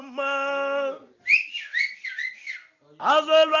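A man singing a long held note, then a short run of high whistling that slides up and down about one and a half seconds in, with the singing starting again near the end.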